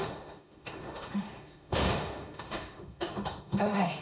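Sheet pan of toasted bread cubes being taken out of a kitchen oven: a sharp clunk about halfway through, with a few smaller knocks near the end.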